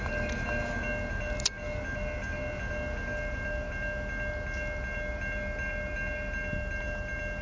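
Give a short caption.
Autorack freight train rolling away over the rails with a low rumble, under the steady ringing of a grade-crossing warning bell.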